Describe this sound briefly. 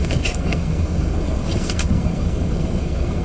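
Steady low rumble of a car idling, heard from inside the cabin.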